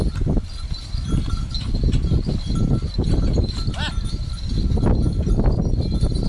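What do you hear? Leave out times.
A pair of bulls pulling a bullock cart, the small bells on them ringing on and off with their walking, over a heavy low rumble.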